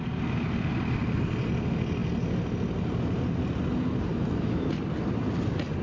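A fire engine's diesel engine running steadily while pumping water to a hose line: a loud, even low rumble that fades in at the start, with a few faint sharp ticks in the second half.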